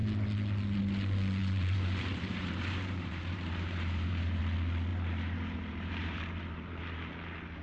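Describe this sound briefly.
Avro Lancaster bomber's four Rolls-Royce Merlin piston engines droning in a low flyby.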